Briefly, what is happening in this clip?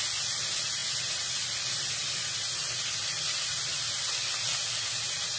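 Squid and green chilies sizzling steadily in a hot pan, with a few faint clicks along the way.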